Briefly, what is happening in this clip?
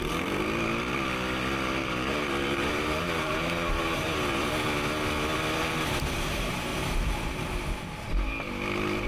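Tuned Honda CRF230's single-cylinder four-stroke engine revving up and down through the gears under hard riding, heard from a camera on the bike with wind buffeting on the microphone.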